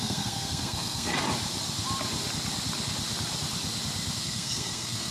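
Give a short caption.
Steady outdoor background hiss with a few faint, brief knocks or rustles.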